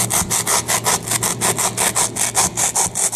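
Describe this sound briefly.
A knife sawing through hardened expanding spray foam to cut it flush with the wall.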